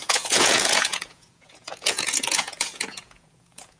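A potato chip bag being torn open: a loud crinkling rip in the first second, then scattered crinkles and crackles as the opened bag is handled.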